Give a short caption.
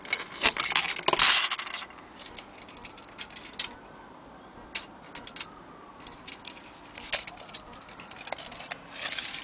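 Brass clock movement and loose metal clock parts clinking and rattling as they are handled, in three bursts of sharp clicks.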